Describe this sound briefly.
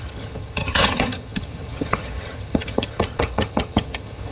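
Scissors snipping paper.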